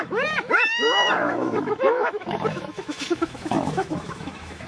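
Spotted hyenas giggling: a fast series of high, rising-and-falling notes, about three a second, that gives way after about a second to a rougher jumble of growls and snarls as hyenas and a lion squabble over a carcass.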